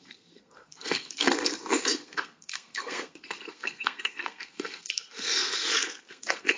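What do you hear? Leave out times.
Close-miked eating: irregular chewing and crunching bites, as of cubed radish kimchi (kkakdugi), with a few louder bursts spread through.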